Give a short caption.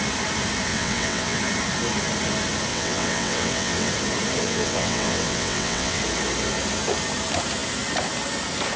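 Steady hiss of compressed air flowing through a refill hose into an MDI air car's tank.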